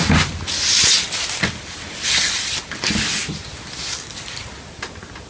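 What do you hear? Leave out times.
Paper and silk rustling with hands rubbing, as a pre-glued silk border strip is laid along the edge of a painting and pressed down, with a few light clicks. Two short, sharp rustles.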